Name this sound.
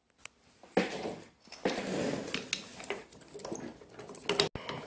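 hand tools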